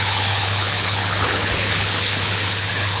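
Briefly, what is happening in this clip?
Numatic Nuvac commercial tub vacuum cleaner's 620-watt motor switched on and running with its suction-reducing vent open while the floor nozzle is pushed back and forth over deep-pile carpet; its high whine dips in pitch several times.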